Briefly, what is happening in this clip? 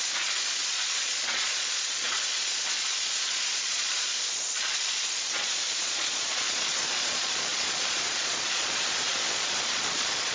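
Steam blowing out hard through an opened valve on a small 3-inch model boiler at about 60 psi: a loud, steady hiss that holds without letting up.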